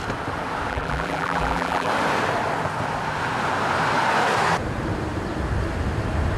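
Road traffic: tyre and engine noise of a passing car swelling as it approaches, then cut off abruptly near the middle. A low rumble follows.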